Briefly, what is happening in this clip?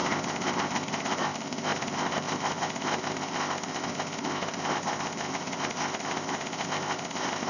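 Home-movie film projector running: a steady mechanical whirr with a fast, fine clatter from the film transport.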